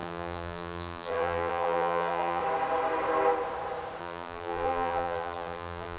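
Diesel freight locomotive's air horn sounding a chord of several notes: a long blast that swells in about a second in, then a shorter blast near the end.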